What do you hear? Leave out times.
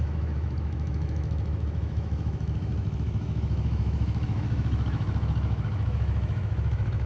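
Antique farm tractor engine running steadily at low speed.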